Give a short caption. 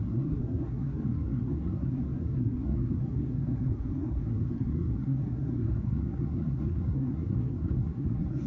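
Steady low cabin drone of a Boeing 767-300 in flight: the noise of its twin jet engines and the airflow over the fuselage, heard from a window seat over the wing, with a steady hum at the bottom.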